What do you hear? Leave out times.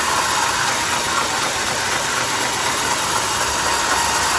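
Homemade band sawmill cutting through a large mahogany log: a steady, loud machine and blade noise.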